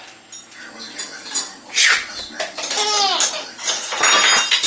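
A baby laughing and squealing in short bursts, with a light clatter of pots and dishes from the stove.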